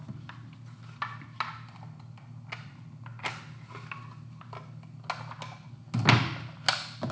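Irregular clicks and knocks of a polymer Magpul PMAG Gen 3 rifle magazine being worked by hand as its floorplate is swapped for a Ranger plate. The loudest knocks come a little after six and seven seconds in.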